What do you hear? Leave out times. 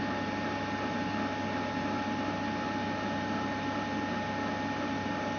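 Tefal ActiFry hot-air fryer running, its fan and paddle motor giving a steady whir with a constant high whine.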